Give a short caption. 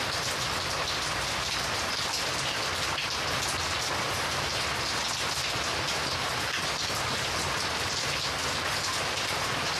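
Steady rain falling, with the sharper hits of single drops standing out here and there.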